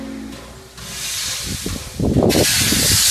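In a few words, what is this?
steam locomotive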